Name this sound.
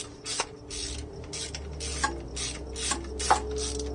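ratchet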